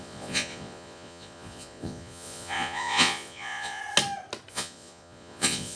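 A rooster crows once, about two and a half seconds in, ending on a long drawn-out note, over sharp clinks of spoons against plates.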